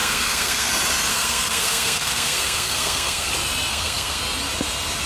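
Small quadcopter drone flying overhead: its propellers whine steadily over a hiss, the whole growing slightly fainter as it flies. A single short tap comes near the end.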